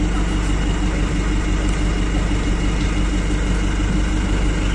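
Bus engine idling steadily while it warms up before setting off, a low even hum with a steady drone.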